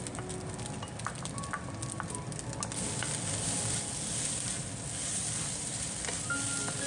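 Fried brown rice with egg sizzling in a wok while a wooden spatula stirs and tosses it and diced red pepper is tipped in. There are a few sharp taps of the spatula against the pan between about one and three seconds in.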